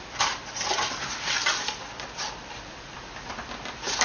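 Cardstock rustling and scraping in a few short strokes as it is folded and pressed by hand.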